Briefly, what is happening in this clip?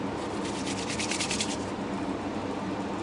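Hands rubbing lotion together.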